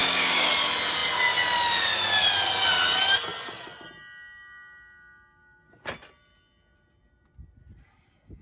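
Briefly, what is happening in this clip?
Electric mitre saw cutting wooden boards, its motor whine dipping and rising as the blade works through the wood.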